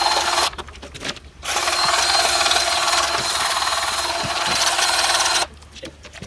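Battery-powered grease gun running as it pumps grease into the skid loader's pivot fittings: a steady run of about a second, then after a short pause a longer run of about four seconds, before it stops.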